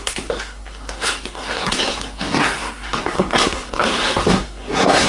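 A large cardboard box being opened by hand: irregular scrapes, rubs and knocks of cardboard as the lid is worked open.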